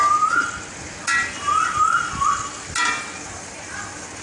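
Slotted metal spatula stirring minced meat, tomatoes and green chillies frying in a pot, with a steady sizzle and two sharp clinks of the spatula on the pot, about a second in and near three seconds. A pet parrot whistles a few short rising notes in between.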